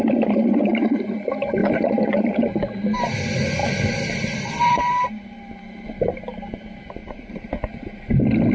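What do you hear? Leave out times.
Scuba diver breathing through a regulator underwater: three long rushes of exhaled bubbles, with two short hissing inhales through the regulator between them, and faint clicks and crackles in the pauses.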